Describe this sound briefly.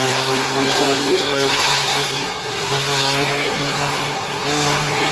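Monster truck engines revving hard, their pitch repeatedly climbing and falling as the trucks are driven and spun in donuts.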